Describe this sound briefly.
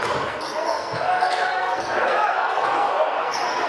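Live game sound in a basketball gym: a basketball bouncing on a hardwood court, under a constant din of crowd and player voices echoing in the large hall.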